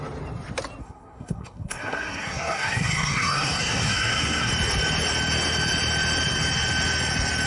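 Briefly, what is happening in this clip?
A few clicks and knocks.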